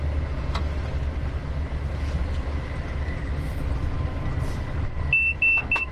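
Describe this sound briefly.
Diesel locomotive running under way, heard from its cab: a steady low engine drone with wheel and rail noise.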